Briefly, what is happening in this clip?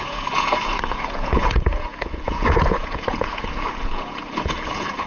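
Water sloshing and lapping against the hull of a small outrigger boat, with wind on the microphone and several sharp knocks against the boat.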